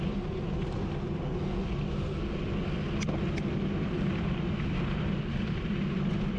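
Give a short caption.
Wind rushing over an action camera's microphone on a mountain bike at about 30 km/h, mixed with the tyres rolling on a gravel road, with a few faint ticks of gravel.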